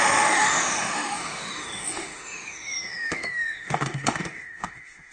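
Dyson cylinder vacuum cleaner running, being test-run after a blockage was cleared from it. About half a second in its motor is switched off, and its whine falls in pitch as it winds down. A few sharp knocks from handling the machine come during the wind-down.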